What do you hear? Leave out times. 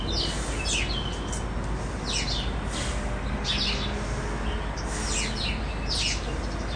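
Small birds chirping outside: many short, quick high chirps one after another, over a steady low hum.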